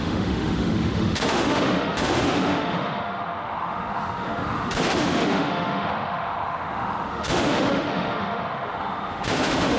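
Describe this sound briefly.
M249 SAW belt-fed light machine gun firing 5.56 mm in short fully automatic bursts.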